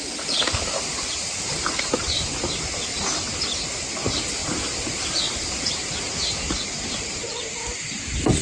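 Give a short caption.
Farmyard ambience: chickens clucking now and then and small birds chirping, with a few low thuds and rustles.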